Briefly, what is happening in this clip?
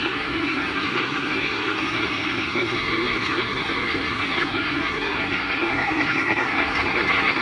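HO-scale model train running: the battery-powered Athearn Genesis FP7 locomotive and its cars give a steady mechanical hum with a steady low tone and slowly rising and falling whines.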